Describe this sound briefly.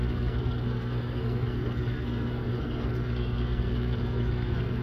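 Steady low hum of an idling vehicle engine.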